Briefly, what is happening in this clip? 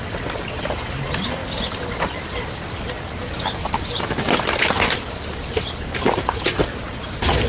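Outdoor garden ambience: small birds chirping.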